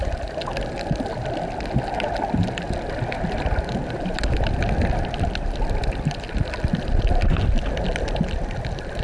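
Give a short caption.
Muffled water sound heard through a submerged camera.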